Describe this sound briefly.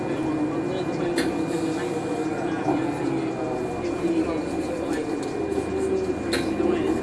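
Cabin sound of a 2014 NovaBus LFS articulated hybrid bus under way: the Cummins ISL9 diesel and Allison EP 50 hybrid drive hum steadily.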